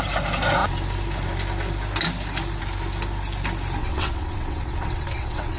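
Diesel engines of a Swaraj 744 FE tractor and a JCB backhoe loader running steadily at idle. Loose stones clatter as they settle in the trolley in the first second, and there is a single sharp knock about two seconds in.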